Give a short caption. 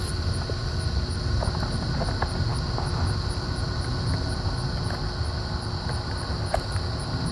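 Steady outdoor insect chorus, a high even drone, over a constant low rumble.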